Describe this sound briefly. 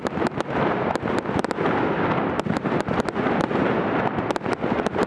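Large fireworks display.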